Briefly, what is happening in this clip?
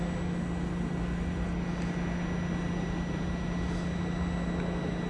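Trenitalia Jazz electric multiple unit moving slowly through the station: a steady low electric hum with a thin, constant high whine from its electrical equipment.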